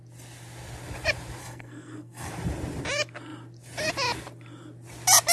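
Hamster squeaking: a faint squeak, then a few short chirps, and near the end a run of loud repeated squeaks. A steady low hum runs beneath.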